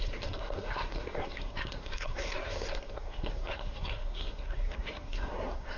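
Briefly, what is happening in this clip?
Close-miked eating sounds of wide, chewy noodles in spicy red oil: wet chewing and biting, with several louder slurps as the noodles are drawn into the mouth.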